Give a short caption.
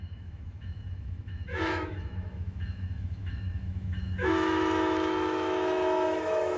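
VRE commuter train's diesel locomotive sounding its multi-chime air horn in the grade-crossing pattern, long, long, short, long, the signal for approaching a public road crossing. The low engine rumble grows as the train nears, and the last long blast is the loudest as the locomotive passes close by.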